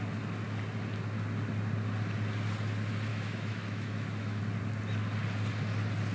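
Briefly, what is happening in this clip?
Sea waves washing on the shore with wind.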